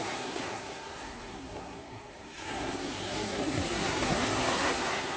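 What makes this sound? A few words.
sea waves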